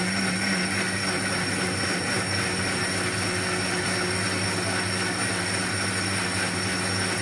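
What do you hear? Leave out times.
Countertop blender motor running steadily at speed, blending fruit with water.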